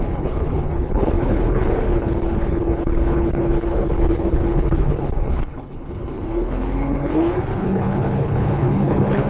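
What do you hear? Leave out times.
Passenger speedboat's outboard motor running under way.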